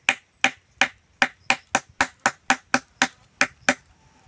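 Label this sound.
shell cracking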